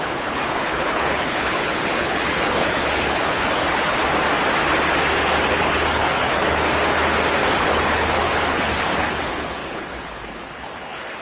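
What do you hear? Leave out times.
Ocean waves breaking.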